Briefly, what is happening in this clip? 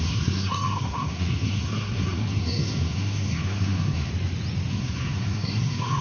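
Birds calling outdoors.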